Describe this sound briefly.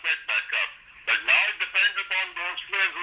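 A man's voice talking continuously over a telephone line, thin and narrow in sound.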